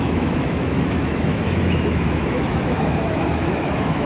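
Steady outdoor city background noise, a low even traffic-like hum, with a faint high whine slowly falling in pitch in the second half.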